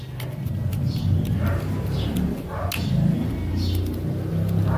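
Screwdriver working the terminal screws of a three-gang light-switch plate, tightening a wire, with three sharp clicks of metal on metal over a low hum.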